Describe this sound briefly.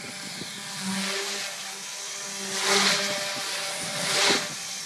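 Stingray variable-pitch 3D quadcopter flying aerobatics close by.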